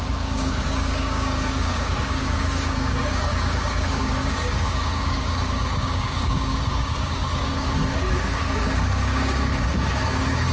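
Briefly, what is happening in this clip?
A multicab mini truck's engine running steadily as it tows a boat on ropes in four-wheel-drive low range.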